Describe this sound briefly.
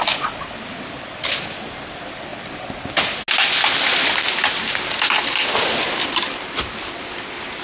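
Insects trilling steadily and high, with scattered sharp knocks and clicks.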